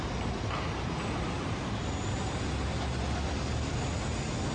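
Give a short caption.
City street traffic: a steady wash of engine and tyre noise with the low hum of a bus or truck engine, broken by a few short knocks and clatters.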